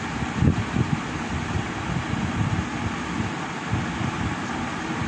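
Steady rushing background noise, like a room fan or air conditioner, with a couple of low bumps, one about half a second in and another near the end.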